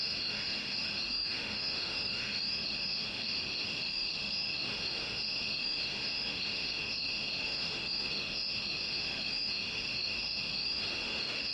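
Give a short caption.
Night chorus of crickets and other insects: a steady high trill, with a fast, evenly pulsing layer above it.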